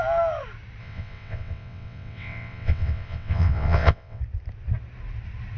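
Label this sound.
wind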